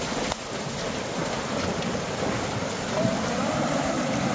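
A herd of cattle wading through shallow floodwater, hooves splashing steadily.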